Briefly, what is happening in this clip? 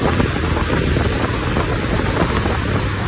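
Wind rushing over the microphone with the steady running and road noise of a motor scooter riding through city traffic.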